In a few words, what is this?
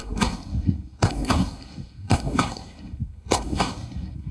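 pistol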